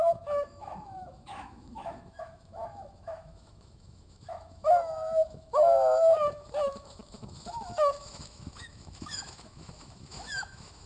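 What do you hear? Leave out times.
A pack of hunting hounds baying on a trail, many voices overlapping almost without a break.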